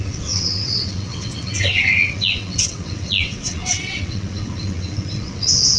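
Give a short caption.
Birds calling.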